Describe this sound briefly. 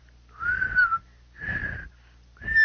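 A person whistling an imitation of a bird call.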